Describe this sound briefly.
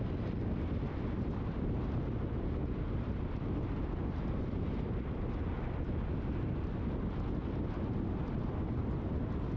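Steady rush of wind and road noise from a moving car, with no engine note heard.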